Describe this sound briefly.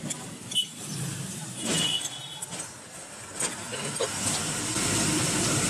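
Small metal clicks from a valve spring compressor as a valve spring and its collets are fitted on a motorcycle cylinder head.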